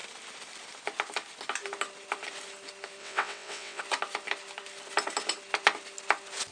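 Metal fork clicking and scraping against a glass bowl in quick, irregular, faint taps, stirring flour and water into a rough dough.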